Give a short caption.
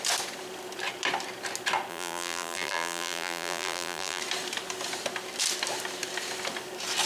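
A wide knife blade cutting through blocks of cheddar and mozzarella cheese on a wooden cutting board, with scattered knocks and clicks as the blade hits the board.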